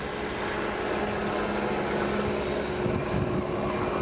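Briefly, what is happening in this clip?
Toyota Innova Crysta's 2.4-litre diesel engine running close by, a steady low hum over broad noise that grows slightly louder as the SUV moves off.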